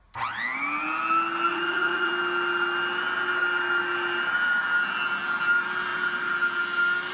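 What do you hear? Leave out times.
Heat gun switched on, its motor and fan rising in a whine as they spin up.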